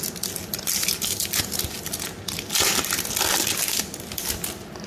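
Trading card booster pack wrapper crinkling and being torn open by hand, with the loudest crackles around the middle, then dying down near the end.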